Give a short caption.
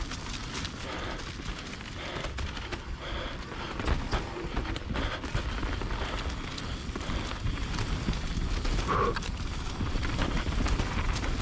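Mountain bike ridden over a rough dirt trail: wind rumbling on the microphone over the noise of the tyres, with many clicks, knocks and rattles from the bike over bumps.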